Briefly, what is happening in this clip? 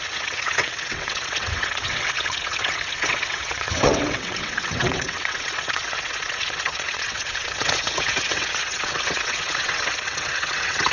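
Whole fish pan-frying in hot oil in a nonstick pan.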